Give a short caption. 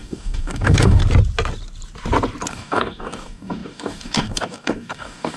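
Hard plastic knocks, clicks and rattles of gear being handled on a plastic fishing kayak as the paddle is put away and the pedal drive unit is set in place.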